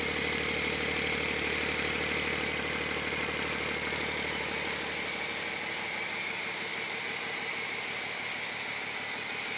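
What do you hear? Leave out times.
Remanufactured 2009 Cummins ISL 8.9-litre six-cylinder diesel running at a steady idle on a test stand.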